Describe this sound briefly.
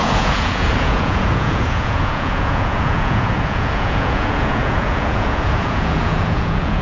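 City traffic on a wet, slushy street: about five cars pass, each a swell of tyre hiss that rises and fades, over a steady low rumble.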